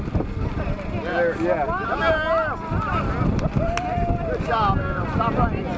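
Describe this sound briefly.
Wind buffeting the microphone in a steady low rumble.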